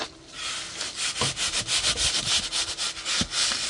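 Quick repeated scraping strokes on wood, with two heavier knocks among them.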